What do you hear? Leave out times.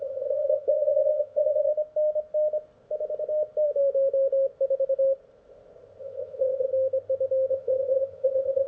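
Morse code (CW) signals heard through an Elecraft K1 transceiver's receiver as the dial is tuned across the band through the narrow filter: keyed beeps from several stations, their pitch sliding up or down as each is tuned past.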